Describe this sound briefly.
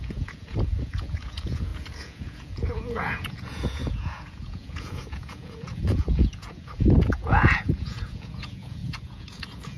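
Close chewing, slurping and lip-smacking of people eating a spicy raw shrimp salad with their fingers, with short voiced exclamations between mouthfuls.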